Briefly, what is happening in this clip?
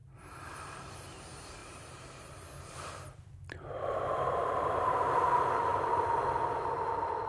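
A man's deep breath close to the microphone.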